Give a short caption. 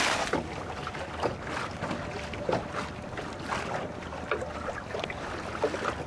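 Water slapping and splashing irregularly against a small sailboat's hull, with wind buffeting the microphone.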